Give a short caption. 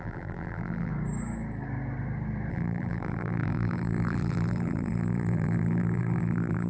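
Mini excavator at work: its diesel engine running steadily.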